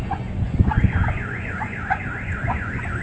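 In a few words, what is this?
alarm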